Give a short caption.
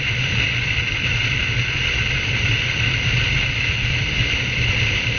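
BMW R1200GS boxer-twin engine running at road speed under steady wind rush.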